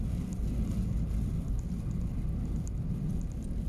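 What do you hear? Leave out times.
Steady low rumble of a truck's engine and road noise, heard from inside the cab while driving.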